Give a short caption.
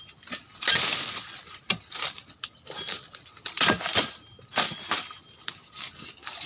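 A long-handled steel chisel striking the hard frond bases of a young oil palm during pruning.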